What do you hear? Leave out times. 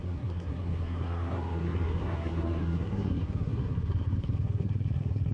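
A small engine running steadily.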